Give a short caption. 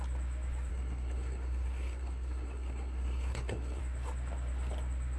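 Scissors snipping through packing tape and cardboard on a shipping box, with scattered sharp clicks and cardboard handling as the flaps are opened.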